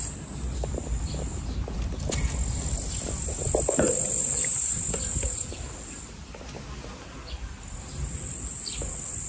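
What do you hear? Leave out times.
Insects chirring in a steady, high-pitched drone over a low rumble, with scattered faint ticks.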